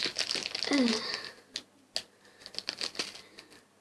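Small clear plastic bag crinkling as it is handled and pulled at while being opened. The crinkling is dense for the first second and a half, then thins to a few scattered crinkles.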